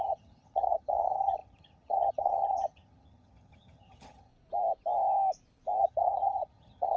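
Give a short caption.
Spotted doves cooing.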